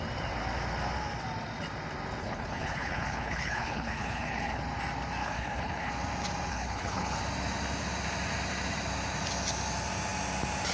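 Caterpillar motor grader's diesel engine running steadily as the grader works loose dirt, with a thin wavering whine above the engine noise.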